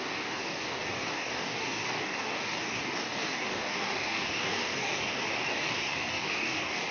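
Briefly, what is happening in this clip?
Rushing water of river rapids and a waterfall pouring over rock ledges, a steady noise of white water.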